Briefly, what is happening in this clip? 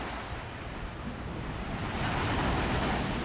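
Small sea waves washing up a sandy beach and over rocks at the water's edge.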